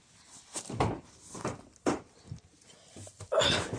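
Scuffs, rustles and knocks of a person climbing into a car's driver seat, with a louder bump near the end.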